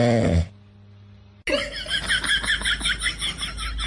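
A sleeping dog snoring: one loud, drawn-out, pitched snore that stops about half a second in. After a short lull, a rapid, evenly pulsed sound starts about halfway through.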